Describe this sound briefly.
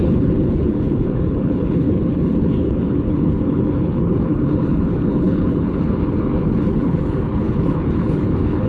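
Wind buffeting the microphone.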